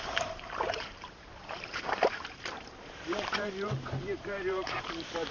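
Light knocks and clicks from a small boat anchor and its rope being handled against the side of a boat, with water lapping around the boat and a man's wading legs. A faint voice comes in during the second half.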